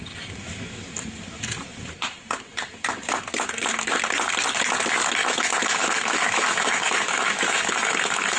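Crowd applauding: a few scattered claps about one and a half seconds in, building quickly into steady applause.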